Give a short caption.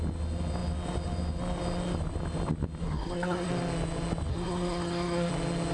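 Remote-control helicopter's motor and rotor running steadily, heard close up from a camera mounted on the helicopter: a constant drone with several tones that waver slightly in pitch as it flies.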